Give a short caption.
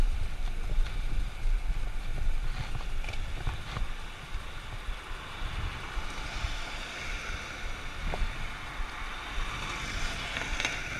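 Wind buffeting the microphone of a camera riding on a moving bicycle, a steady uneven rumble.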